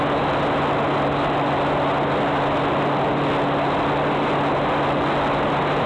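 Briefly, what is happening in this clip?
Onboard audio of an electric-powered FPV model plane in flight: the motor and propeller run at a steady cruise with a constant low hum, under a loud rush of wind noise. The sound is thin and cut off at the top, as carried by the plane's video-transmitter audio channel.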